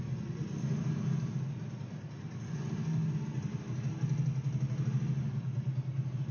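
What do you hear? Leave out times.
Motorcycle engine sound played back by a sound simulator's speakers, a steady low running note with a fast pulse.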